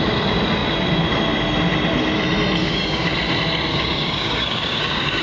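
Radio-controlled model Scania truck driving: a steady high whine from its electric drive and gearing over a constant rumble, growing a little stronger as it comes closer.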